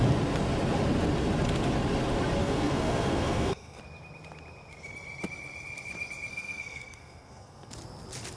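Car driving on a gravel road, a loud steady rush of tyre and road noise heard from inside the vehicle, which cuts off suddenly about three and a half seconds in. Then it is much quieter outdoors: a steady high-pitched tone lasts about three seconds, and footsteps through grass and leaf litter follow near the end.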